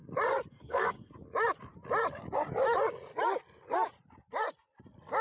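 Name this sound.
dog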